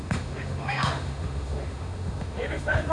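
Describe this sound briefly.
A volleyball being struck back and forth in a rally: a string of sharp slaps of hands and forearms on the ball.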